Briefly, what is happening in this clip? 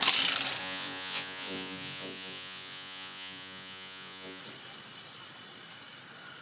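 Abu Ambassadeur 4600 CA baitcasting reel being turned after oiling: a steady mechanical whir with small clicks.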